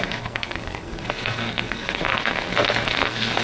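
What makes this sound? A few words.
packaging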